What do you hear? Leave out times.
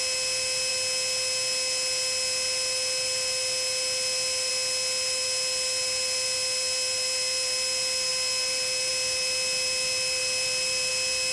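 Electric ducted fan of a model jet, a GWS 64 mm fan on a Cyclone Power CP400 brushless motor, running at a steady whine over wind hiss, heard from a camera mounted on the plane.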